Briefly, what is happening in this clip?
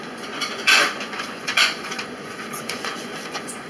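Household handling noises.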